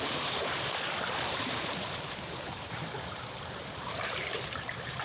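Small waves washing in on the shore, with a louder wash about half a second in.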